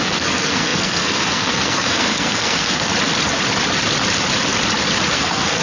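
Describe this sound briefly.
Mountain stream falling as a waterfall over a rock face: a steady rushing of falling water that does not change.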